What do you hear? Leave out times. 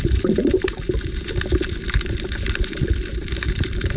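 Underwater sound picked up by the camera.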